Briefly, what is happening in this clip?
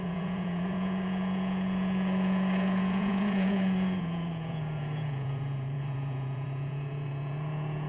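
Onboard sound of a Skip Barber formula race car's 2.0-litre SOHC engine at racing speed, held high in long steady pulls.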